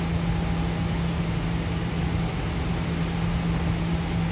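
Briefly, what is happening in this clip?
Interior running noise of a Goninan K-set double-deck electric train travelling on the line: a steady rumble of wheels on track under a constant low hum, with a few faint high squeaks.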